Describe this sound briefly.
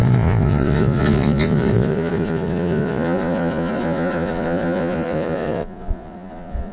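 Electric RC rock crawler's brushless motor and gear drive whining as it crawls over rock, the pitch shifting with throttle.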